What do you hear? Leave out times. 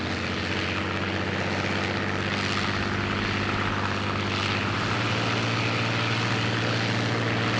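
Voodoo's modified P-51 Mustang Rolls-Royce Merlin V-12 running on the ground with the propeller turning.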